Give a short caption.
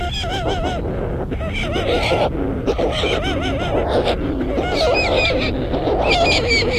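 Short-tailed shearwaters (mutton birds) calling.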